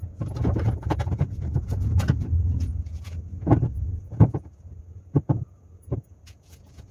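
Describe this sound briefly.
Vegetables and plastic being handled inside a refrigerator: produce set down on clear plastic shelves and drawers, giving irregular knocks, clatters and rustles.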